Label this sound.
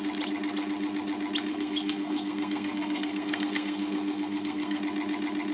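chick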